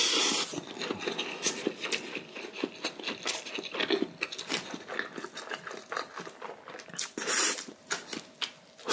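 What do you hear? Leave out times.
Close-up eating sounds: steady chewing with crunchy bites of chonggak (ponytail radish) kimchi and noodles. There are many small clicks and a few louder bursts.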